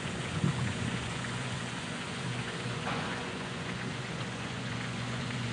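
Steady splashing hiss of a water fountain spraying into a pond, with a faint low steady hum underneath.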